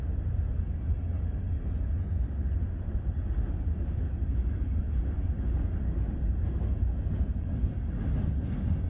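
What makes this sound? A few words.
freight train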